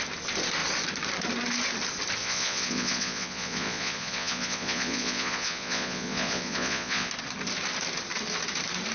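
Many sheets of paper rustling and crackling as several hands shuffle, lift and stack piles of printed sheets on a table, a dense run of small crisp rustles.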